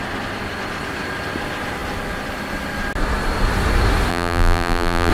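John Deere X9 1100 combine harvester running while cutting wheat: a steady machinery hum with a few held whining tones. About three seconds in it turns louder, with a heavy, uneven low rumble.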